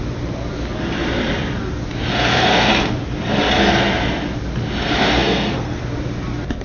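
Carving duplicator's router carriage being pushed by hand along its steel guide rods, four swishing sliding sounds a little over a second apart, with a faint click near the end. The router itself is not running.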